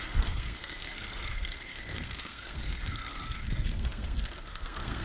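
Fishing reel being cranked to wind in a long-cast bottom-rig line: rapid fine clicking from the reel, with low bumps of handling.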